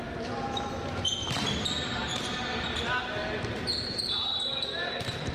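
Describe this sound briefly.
Indoor volleyball rally: the ball struck several times, players shouting calls, and short high squeaks, all echoing in a large gymnasium.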